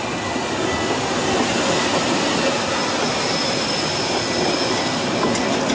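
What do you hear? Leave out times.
Narrow-gauge steam locomotive and its carriages rolling slowly past close by, with wheels rattling on the rails.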